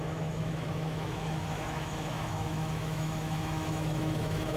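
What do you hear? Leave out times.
Steady jet-like aircraft engine hum: a low drone under a rush of air that slowly grows louder.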